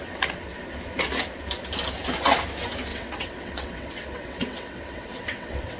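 Scattered light ticks and rustles, densest in the first three seconds, as a small packet is shaken out over a pot of instant noodles in water, then sparser small pops from the pot.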